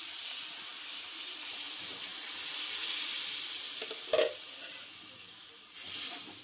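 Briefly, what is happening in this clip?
Yogurt and gram-flour batter being poured into a hot steel kadai of fried masala and stirred in with a steel ladle, sizzling loudly.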